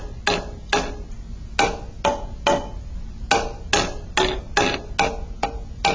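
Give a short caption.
Metal spoon tapping a row of glass bottles filled to different levels with coloured water, playing a simple tune.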